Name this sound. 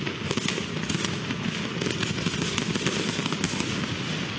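fireworks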